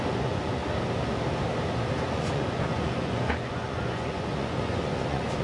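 Cabin noise inside a New Flyer XDE60 diesel-electric hybrid articulated bus underway: a steady engine and road noise with a few sharp rattles, the clearest about three seconds in.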